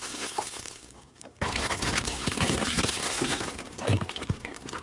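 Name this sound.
crunching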